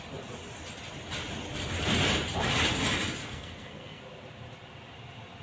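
Cabin noise inside a trolleybus rolling slowly in traffic, swelling into a louder rumble for about a second and a half near the middle before settling back.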